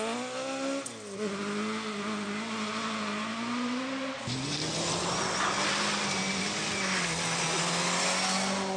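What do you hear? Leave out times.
Rally cars driven flat out on a gravel stage, one after another: engines rev hard and climb through the gears with repeated drops in pitch at each shift.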